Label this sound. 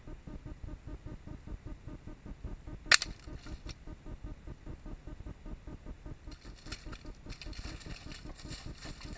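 ambient noise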